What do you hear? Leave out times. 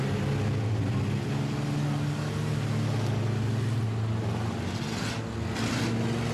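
Several demolition derby cars' engines running and revving at once.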